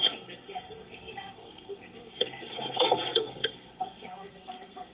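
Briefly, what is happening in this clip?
A knife cutting a scrambled-egg patty in a bowl: irregular sharp clinks and taps of the blade against the bowl, some in quick clusters, over a faint low steady hum.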